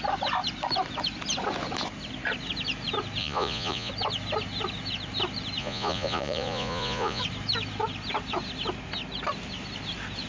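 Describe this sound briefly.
Backyard hens clucking and chattering as a flock, a near-continuous run of short quick clucks with a few brief drawn-out calls.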